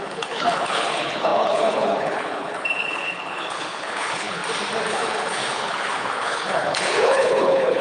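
Table tennis balls clicking off bats and tables in a hall where several tables are in play, over a murmur of voices. A brief high squeak sounds about two and a half seconds in.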